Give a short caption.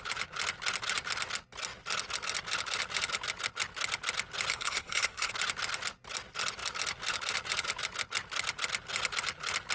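Typewriter keys clacking in rapid, steady runs.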